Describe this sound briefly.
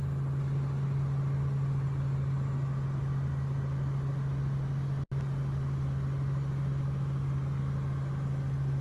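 Robinson R44 helicopter's six-cylinder piston engine and rotors running at a steady, loud drone, heard from inside the cabin while hover-taxiing low over the ramp.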